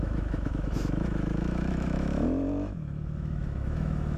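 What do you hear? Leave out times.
Dirt bike engine revving up and down as it is ridden over rough ground, with rattles and knocks from the bike bouncing.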